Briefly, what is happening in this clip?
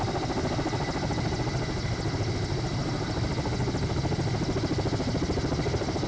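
Kamov Ka-32 coaxial-rotor helicopter hovering low over water while filling its underslung bucket. The rotor blades beat rapidly and loudly over a steady high whine, with the hiss of rotor wash on the water.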